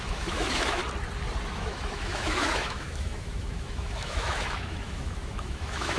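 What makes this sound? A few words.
waves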